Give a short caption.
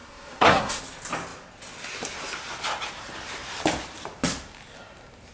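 Household handling sounds.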